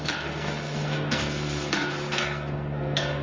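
Long stainless steel spoon clanking against the sides of a stainless steel brew kettle while stirring malt extract into the wort: about eight irregular metallic knocks, with scraping between them.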